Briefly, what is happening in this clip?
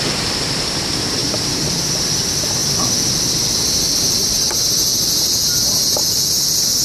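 Cicadas buzzing.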